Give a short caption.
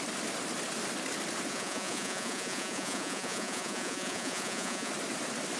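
Small waterfall plunging onto rocks, heard close up: a loud, steady rush of falling water, mostly hiss with little deep rumble, unchanging throughout.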